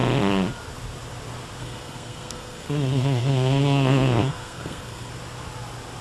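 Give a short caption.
Sleeping long-haired black-and-white cat snoring.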